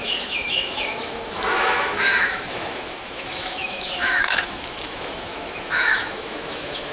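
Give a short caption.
Short bird calls now and then over a steady outdoor hiss.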